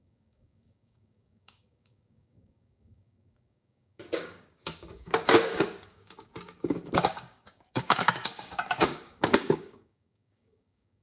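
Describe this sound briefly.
A small sheet-metal tin being handled.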